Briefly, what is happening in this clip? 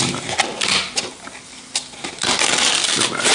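Cardboard box being opened by hand: scattered rustling and scraping of the flaps and tape being peeled.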